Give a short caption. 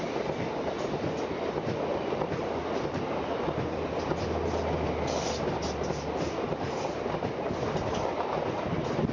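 Long passenger train of Talgo-type coaches passing close by at speed: a steady rush of wheels and air, with the clickety-clack of wheels over the rail joints.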